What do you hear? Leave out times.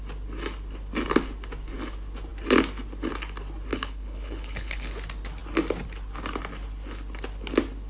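Crunching and chewing of a crumbly chunk of frozen ice.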